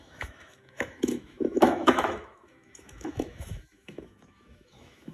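Irregular knocks, clicks and rustling as plastic toy track pieces and cardboard packaging are handled, with a louder cluster of sound about one and a half seconds in.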